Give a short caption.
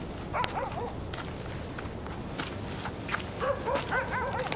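A dog barking and yelping in short bouts.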